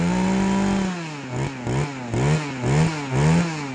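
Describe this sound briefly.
Kawasaki TJ27 two-stroke brush-cutter engine idling.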